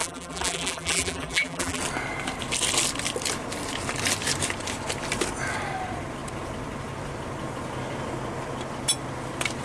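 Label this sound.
plastic bag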